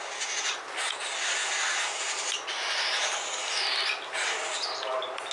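Cockatiel chick's raspy, hissing food-begging while being spoon-fed hand-feeding formula, with sharp clicks about half a second in and, loudest, about two seconds in.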